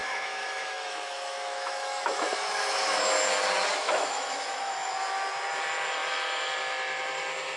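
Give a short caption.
450-size electric RC helicopter in flight.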